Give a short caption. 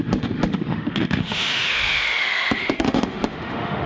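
Fireworks going off: a dense run of bangs and crackling pops.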